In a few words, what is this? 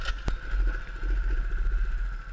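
go-kart engine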